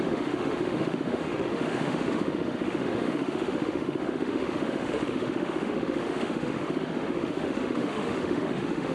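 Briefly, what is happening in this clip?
Steady drone of a boat's engine running at constant speed, with water and wind noise mixed in.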